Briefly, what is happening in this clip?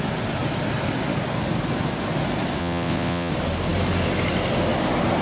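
Steady road-traffic noise, the rumble of passing motor vehicles growing gradually louder.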